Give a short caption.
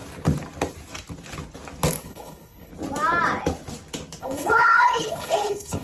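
Cardboard box being handled: scattered rustles, taps and sharp clicks as hands work on its surface.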